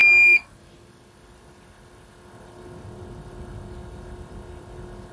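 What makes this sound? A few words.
fish flasher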